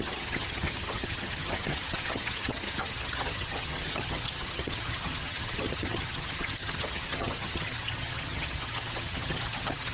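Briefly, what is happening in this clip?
Steady rain falling.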